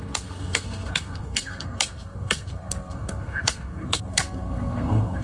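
A large knife chopping into a pig's head, a run of sharp strikes about two to three a second, with a short pause about halfway through.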